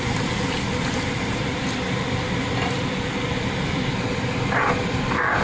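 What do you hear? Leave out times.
Liquid bubbling and sizzling in a frying pan on a stove: a steady hiss.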